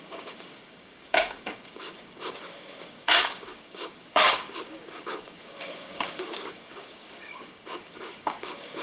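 Felt-tip marker writing on a sheet of paper: faint scratching strokes, with a few sharp ticks of the tip striking the page, three of them loudest between about one and four and a half seconds in.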